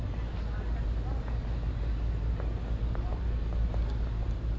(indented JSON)
{
  "title": "Düsseldorf, Altstadt, Bolkerstrasse - düsseldorf, altstadt, bolkerstrasse",
  "date": "2009-01-12 16:24:00",
  "description": "Mittags in der Fussgängerzone der Düsseldorfer Altstadt, Baulärm, im Hintergrund eine Strassenbahn in der Kurve, Passanten\nsoundmap nrw - topographic field recordings, listen to the people",
  "latitude": "51.23",
  "longitude": "6.77",
  "altitude": "42",
  "timezone": "Europe/Berlin"
}